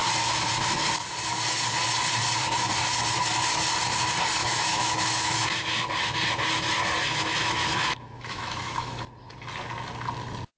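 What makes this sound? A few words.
sponge scrubbing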